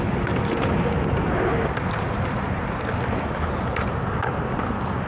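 Skateboards rolling on concrete, with sharp wooden clacks of tails snapping and boards landing: one loud clack past the middle and a quick run of several clacks near the end.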